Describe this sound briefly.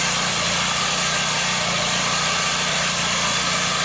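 Small engine of a walk-behind rice reaper running steadily under load as it cuts standing rice.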